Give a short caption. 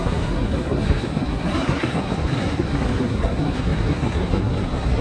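Steady rush of wind and road noise on a phone microphone carried on a moving motorbike, with the bike's engine running underneath.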